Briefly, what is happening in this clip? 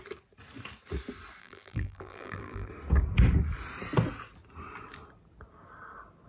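A person chewing and crunching something close to the microphone, in irregular crackly bursts with scattered clicks.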